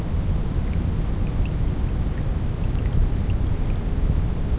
very small rivulet birds
Trickling drops in a rivulet (very small brook)on a meadow, with some birds in the distance. Recorded on Zoom H2 in the south of sweden.